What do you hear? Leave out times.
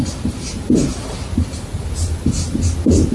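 Felt-tip marker writing on a whiteboard: a run of short, faint, irregular squeaks and scrapes as letters are drawn stroke by stroke.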